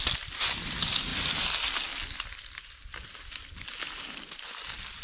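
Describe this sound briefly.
Hands rustling through leafy branches and picking off tender shoots, with small crisp snaps and crinkles.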